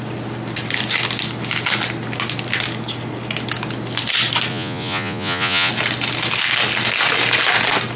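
Wrapper of an Upper Deck Goodwin Champions trading-card pack being torn open and crumpled by hand: irregular crinkling crackles, loudest about four seconds in and in a dense run near the end.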